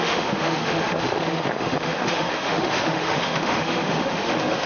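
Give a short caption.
Vintage electric streetcar running along the track, heard from on board: steel wheels clicking over rail joints over a steady rumble and low hum, with short high squeaks now and then.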